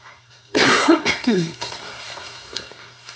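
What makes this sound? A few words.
cough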